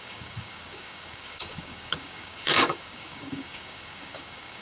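A few scattered short clicks and ticks over quiet room tone, the loudest and sharpest a little under three seconds in.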